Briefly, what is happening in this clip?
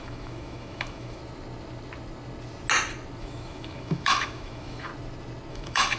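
A metal utensil clinking against a glazed ceramic baking dish while stirring grated cheese into thick cream.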